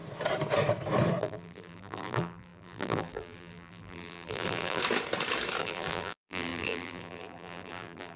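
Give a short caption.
Workshop assembly sounds: clicks and knocks of hard plastic parts being handled and fitted.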